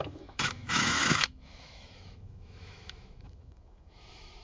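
Ryobi cordless power driver running in one short burst of about half a second, driving a bolt whose nut is held by vice grips on the far side. A light knock comes just before it, then only faint low background noise.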